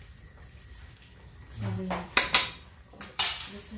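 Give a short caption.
A metal spoon clinking against a nonstick wok while food is stirred.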